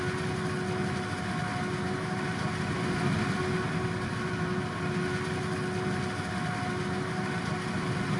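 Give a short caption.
Silage-harvest farm machinery running steadily at constant speed.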